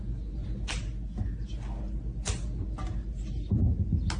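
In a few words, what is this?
green beans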